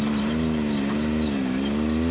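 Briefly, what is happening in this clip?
Can-Am Maverick X RC Turbo RR side-by-side's turbocharged three-cylinder engine running under way, heard from the cockpit.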